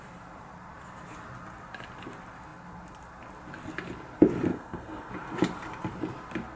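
Handling noises as a brown leather shoulder bag and its strap are gathered up and slung onto a shoulder: scattered light knocks and rustles, the loudest a thump a little past halfway through.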